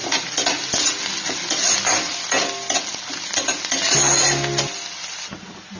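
Chopped onions, curry leaves and garlic sizzling in hot oil in an iron kadhai while a spatula stirs them, with repeated short scrapes and clicks against the pan. There is one louder, longer stretch a little after four seconds in.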